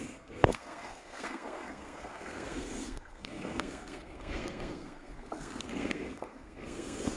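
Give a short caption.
Kayak paddle strokes: the double-bladed paddle dipping and splashing as water rushes along the plastic hull, with a few sharp knocks.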